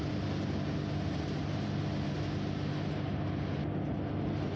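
Steady mechanical drone with a low hum and a hiss, heard inside a rail vehicle's cab.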